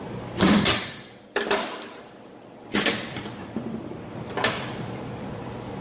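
A few sharp clicks and snaps, about five in all and spread unevenly, from a pair of hand cable cutters being worked and handled on a rubber-jacketed welding lead.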